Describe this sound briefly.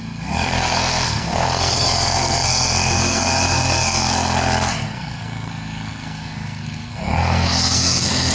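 Petrol brush cutter's engine running at high revs as its nylon line whips through grass, with a steady high hiss.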